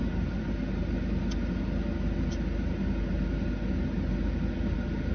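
Car idling, heard from inside the cabin: a steady low hum and rumble, with a few faint clicks.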